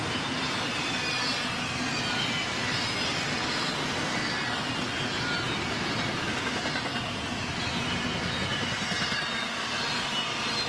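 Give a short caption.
BNSF double-stack intermodal freight cars rolling past steadily: a continuous rumble and rattle of steel wheels on rail, with high wheel squeal that glides down in pitch over and over.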